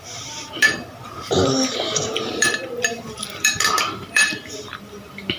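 A metal spoon clinking against a drinking cup, about five sharp separate clinks.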